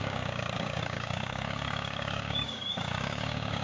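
Tractor diesel engine sound running steadily with an even low throb, dipping briefly near three seconds in.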